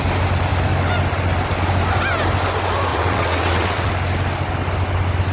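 Black-tailed gulls calling a few times, the loudest call about two seconds in, over the steady wash of small waves on a sandy beach and a constant low rumble.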